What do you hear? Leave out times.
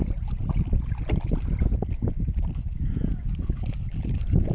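Wind rumbling on the microphone.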